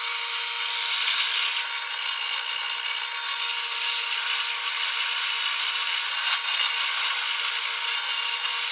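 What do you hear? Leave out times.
Bench drill press running steadily with a motor whine while its bit drills through stacked steel parts.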